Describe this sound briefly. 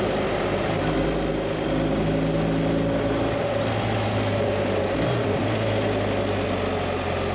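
BMW R 1250 GS boxer-twin engine running while riding at steady speed, heard through a dense rush of wind and road noise.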